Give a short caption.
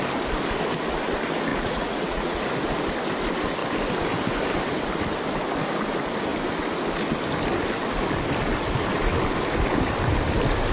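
Shallow, rocky river riffle: fast water rushing and splashing over stones in a steady wash.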